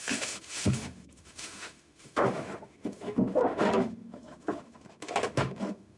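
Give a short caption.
Cardboard trading-card box being handled and opened by hand: the inner box slides out of its outer sleeve, with several short scrapes, rustles and light knocks of cardboard against the table.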